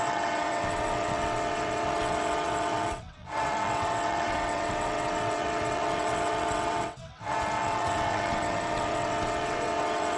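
The Bloomington Thunder's 2014–17 hockey goal horn blowing three long blasts of about four seconds each, with short breaks between them. Several steady tones sound together as a chord.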